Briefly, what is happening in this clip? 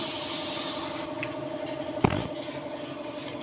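Gravity-feed spray gun hissing steadily as clear coat is sprayed onto a car body.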